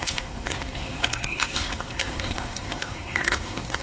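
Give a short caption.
Scattered plastic clicks and taps as a toy cement mixer truck is handled and screws are driven into its plastic underside with a small screwdriver.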